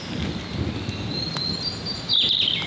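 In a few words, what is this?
birds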